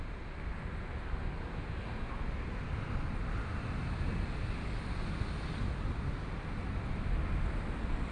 Walking on the road （ Linsen N. Rd.）from Nanjing E. Rd. to Minsheng E. Rd., Traffic Sound, Binaural recordings, Zoom H4n + Soundman OKM II
欣欣百貨 Zhongshan District, Taipei City, Taiwan